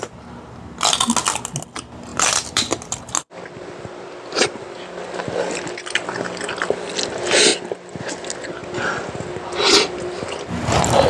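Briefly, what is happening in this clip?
Close-miked eating sounds: irregular crunching, biting and chewing of food eaten by hand.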